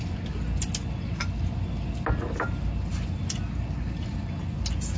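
Two sharp clinks of eating utensils against a bowl about a third of a second apart, with a few faint ticks, over a steady low rumble.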